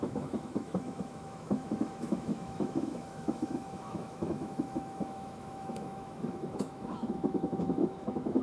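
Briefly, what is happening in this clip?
A slow-moving rake of passenger coaches rolling into a platform, with a steady low rumble and a thin steady squeal, plausibly the wheels on the curve.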